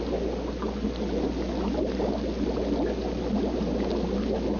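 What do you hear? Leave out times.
Running, gurgling water in a cave, growing gradually louder, over a steady low hum.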